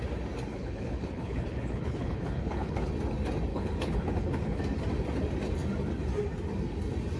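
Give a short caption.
Norfolk Southern mixed freight train's cars (covered hoppers, tank cars and boxcars) rolling past close by: a steady rumble and rattle of steel wheels on rail.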